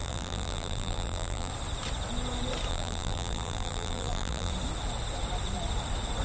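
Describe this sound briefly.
Steady outdoor night ambience: a constant high-pitched ringing tone over a low rumble.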